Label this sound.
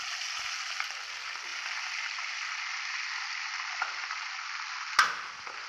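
frying oil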